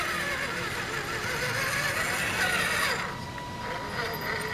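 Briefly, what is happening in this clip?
Radio-controlled scale trail truck's electric motor and gears whining as it drives through mud.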